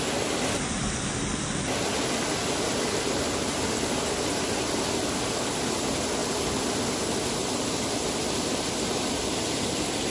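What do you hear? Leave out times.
Water pouring over a wide, low weir and churning into the pool below: a steady rushing sound.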